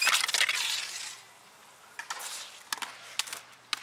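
Skateboard wheels rolling on concrete with a quick cluster of clacks in the first second or so, then three or four separate sharp clacks of the board hitting the concrete.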